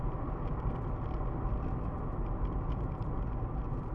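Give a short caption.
Steady road and engine noise of a moving car heard inside its cabin: a low rumble of tyres on the road with a few faint ticks.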